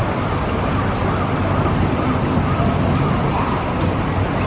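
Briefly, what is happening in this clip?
Steady, even low background rumble, the hum of distant traffic, with no distinct events.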